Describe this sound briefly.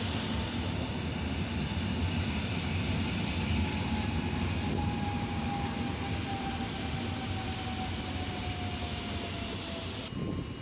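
Koleje Mazowieckie electric multiple unit running in along the platform: a steady rumble of wheels on rail with a low hum, and a faint whine that falls slowly as the train slows.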